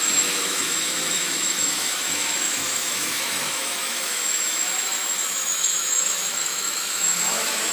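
Small electric indoor RC aerobatic planes flying overhead, their motors and propellers making a steady whirring buzz with a thin high whine.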